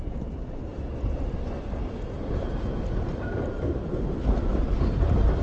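Tram approaching and passing close alongside, growing louder in the second half as it draws level, over a low wind rumble on the microphone of a moving bicycle.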